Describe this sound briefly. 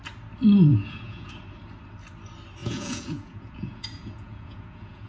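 A person eating with a spoon: chewing and mouth noises.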